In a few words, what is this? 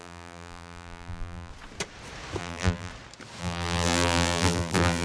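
car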